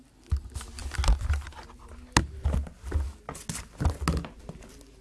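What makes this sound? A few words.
kitchen utensils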